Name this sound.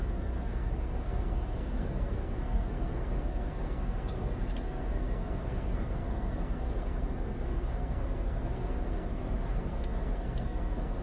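truck engine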